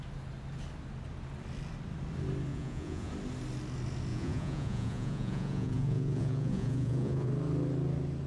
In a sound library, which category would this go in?
Soundscapes > Urban